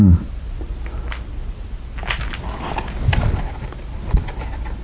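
A man's brief low grunt, falling in pitch, then faint scattered clicks and rustling of handling noise.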